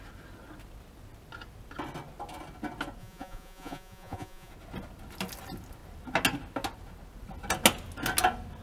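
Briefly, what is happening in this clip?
Scattered clicks and knocks and a single heavy thump.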